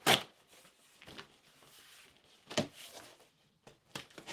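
Cardboard shipping box being opened: the packing tape is cut and the flaps are pulled back, giving a few sharp scrapes and knocks of cardboard, the loudest just after the start and another near three seconds in.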